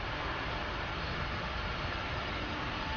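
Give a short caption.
Boeing 767 twin jet engines running at taxi power: a steady rushing noise with a thin high whine on top.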